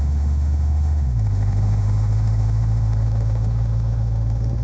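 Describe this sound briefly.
1929 Ford Roadster hot rod's 4.2-litre V8 idling with a steady low rumble.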